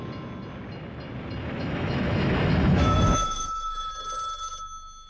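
A loud rumbling rush swells up and cuts off abruptly about three seconds in. A telephone then rings once, a steady ring lasting under two seconds.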